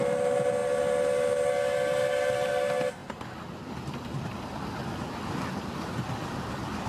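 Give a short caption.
381 mm gauge park-railway train hauled by a steam locomotive, its coaches rumbling and clattering steadily over the track.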